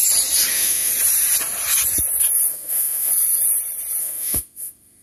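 Compressed-air blow gun hissing as it blows dust and debris off a chainsaw's cylinder and engine housing, cutting off abruptly near the end.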